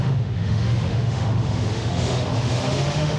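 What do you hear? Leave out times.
Engines of several enduro race cars running hard together around a dirt track. Their overlapping pitches rise and fall as they accelerate and pass.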